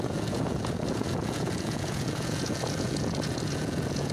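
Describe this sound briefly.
Motorcycle engine running steadily while riding at road speed, mixed with wind rushing over the microphone.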